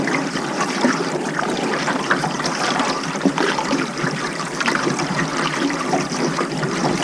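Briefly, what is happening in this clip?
Water trickling and lapping, with scattered small drips and splashes.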